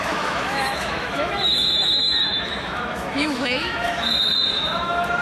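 Many people talking at once in a gym, with two short high-pitched tones, about two seconds and about four and a half seconds in.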